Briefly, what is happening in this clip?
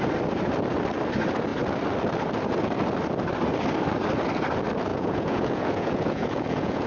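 Steam-hauled passenger train running steadily at speed, heard from an open coach window, with wind buffeting the microphone over the rumble of the coaches on the rails.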